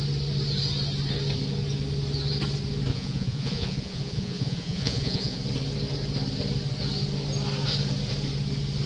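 A steady low mechanical hum like a running engine, with faint short high chirps about once a second.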